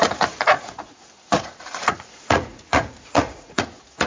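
Carpeted trunk trim cover being lined up and pressed into place by hand: light rattling at first, then about five sharp knocks roughly half a second apart as the panel seats.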